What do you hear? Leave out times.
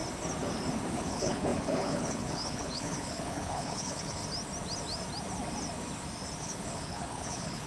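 Outdoor ambience dominated by insects.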